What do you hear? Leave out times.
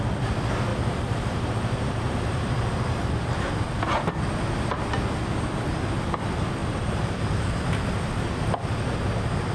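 Steady low droning noise of restaurant kitchen equipment, with a few faint taps of a chef's knife on a plastic cutting board as the roulade and the seared tuna are sliced.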